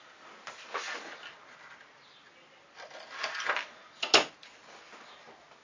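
Scissors cutting white cardstock and the sheet being handled on a cutting mat: a few short rustling strokes, with one sharp click about four seconds in.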